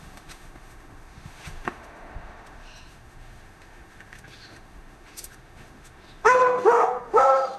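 Dog barking: a quick run of about four loud, high-pitched barks, about two a second, starting near the end. Before that there are only faint scattered clicks and scuffs.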